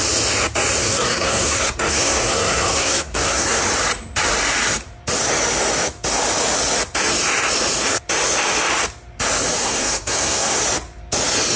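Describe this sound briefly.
Airbrush spraying thinned black lacquer.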